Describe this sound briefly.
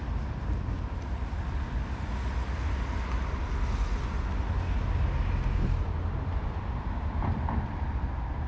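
Wind rumbling on the microphone over outdoor waterfront ambience.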